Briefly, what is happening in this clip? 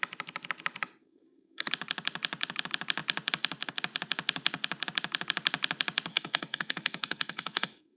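Fast typing on a NextTime75 (LǎoXuē75) mechanical keyboard fitted with MMD Panda switches and Aifei Olivia–style keycaps.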